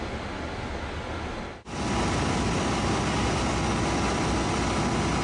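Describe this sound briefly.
Steady ambient hum inside a parked Boeing 787's flight deck.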